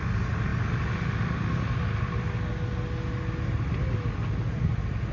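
Steady low rumble of wind buffeting the microphone, with a faint steady hum in the middle.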